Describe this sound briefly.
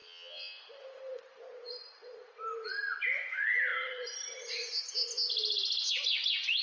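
Forest birdsong.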